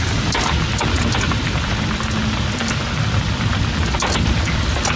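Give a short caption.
Rain falling on a moored sailboat, with individual drops ticking sharply here and there close by, over a steady low rumble.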